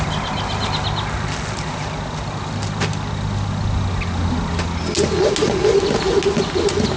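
Jump rope slapping the dirt on each turn, a sharp regular tick about twice a second, starting about four and a half seconds in once the jumping gets going.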